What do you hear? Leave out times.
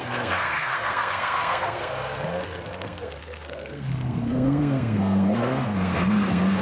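Rally car engines revving hard as the cars pass one after another, pitch climbing and dropping again through gear changes and lifts.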